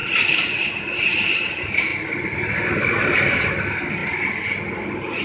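Caramel popcorn coating machine and its cooling bed running: a steady mechanical noise with a constant high whine, and a sharp knock about two seconds in.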